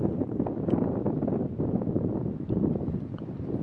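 Wind buffeting the microphone: an uneven low rush with no clear tone.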